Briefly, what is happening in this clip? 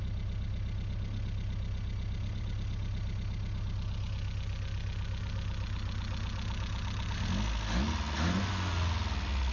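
Triumph Spitfire 1500's four-cylinder engine, warmed up, idling steadily.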